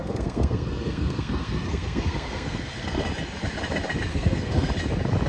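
TGV Duplex Dasye high-speed train drawing near, its running noise and a faint whine growing louder from about halfway in. Strong wind buffets the microphone throughout.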